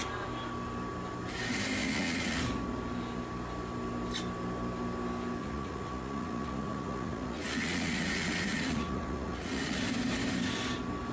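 Industrial sewing machine stitching in three short runs, about one and a half seconds in, around seven and a half seconds in and again around nine and a half seconds in, over a steady hum.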